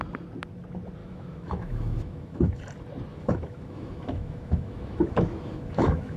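Close handling noises: scattered light clicks and taps as small fishing tackle is worked in the hands, over faint wind and lake water.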